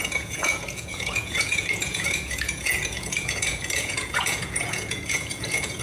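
Metal teaspoon stirring sugar into milk in a glass bowl, the spoon clinking and scraping against the glass in a run of irregular clicks.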